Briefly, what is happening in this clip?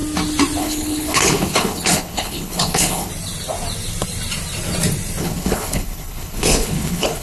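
Aluminium pressure cooker being handled and shaken with its lid on, to turn the litti cooking in oil inside: scattered metal clanks and knocks of the lid and body.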